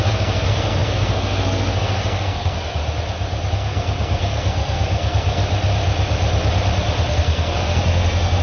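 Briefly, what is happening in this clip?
Air-cooled VW Beetle flat-four engine with twin carburettors idling steadily through a 48 mm merge-collector header, 150 mm muffler and twin tailpipes, giving a deep exhaust rumble.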